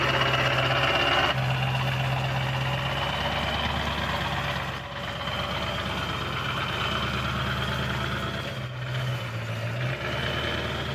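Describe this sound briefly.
1996 Ford F350's 7.3 L Power Stroke turbo-diesel V8 running at low speed as the truck crawls over a rocky 4x4 trail, with a high whine above the engine note.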